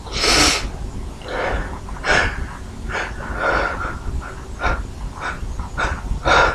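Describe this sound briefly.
A man's short, irregular sniffs and gasping breaths during a bout of stifled sneezing.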